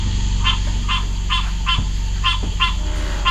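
Frogs calling at night: a short nasal, honk-like call repeated about three times a second, over a steady low hum. The sound drops out briefly about a third of half a second in.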